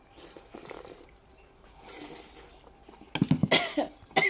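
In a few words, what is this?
cough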